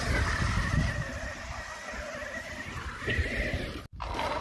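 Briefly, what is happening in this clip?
Losi Super Baja Rey 1/6-scale electric RC truck running hard: its brushless motor and geared drivetrain whine, rising and falling with the throttle.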